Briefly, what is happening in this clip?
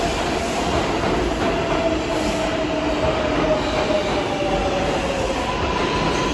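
R142A subway train pulling along the platform and slowing to a stop, a steady rumble of wheels on rail with a faint whine that drifts and falls in pitch as it brakes.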